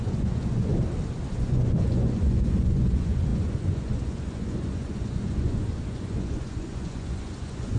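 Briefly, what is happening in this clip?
Thunderstorm: several long rolls of thunder rumbling low, one after another, over a steady hiss of rain.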